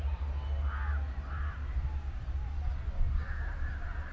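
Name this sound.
crow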